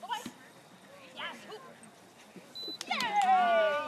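Short high-pitched calls, then near the end a loud, drawn-out cry that slides down in pitch.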